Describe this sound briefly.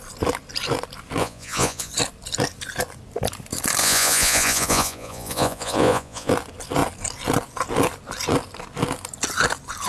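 Freezer frost being bitten and chewed: many quick, crisp crunches with crackling between them.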